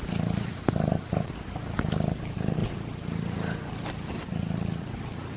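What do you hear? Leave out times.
Domestic cat purring close to the microphone.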